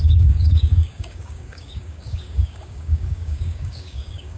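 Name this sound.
wind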